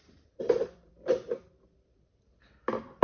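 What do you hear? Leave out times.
Metal surgical instruments clinking and rattling as they are handled and set down.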